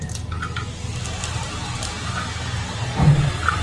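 Hot oil sizzling steadily as fresh strands of gram-flour omapodi dough are pressed into it and start to deep-fry. The sizzle goes on while the dough's moisture cooks off, and when it dies down the batch is ready.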